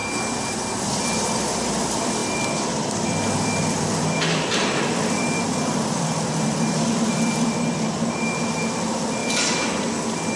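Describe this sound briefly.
Large-format CNC router (OMNI 2675) running, its gantry traversing the table with a steady mechanical drive noise.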